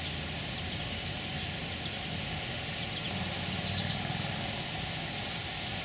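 Steady outdoor background noise: a low rumble under a hiss, a little louder around the middle, with a few faint, short, high chirps.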